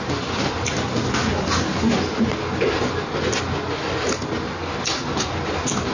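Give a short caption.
Close-up eating sounds: a person chewing a mouthful of rice and side dishes, with scattered sharp clicks and smacks, while fingers pick at rice on a paper food wrapping.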